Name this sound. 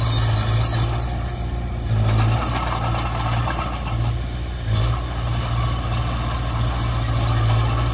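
bulldozer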